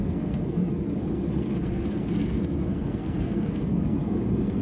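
Airliner cabin noise during takeoff: a steady low engine drone with a constant hum.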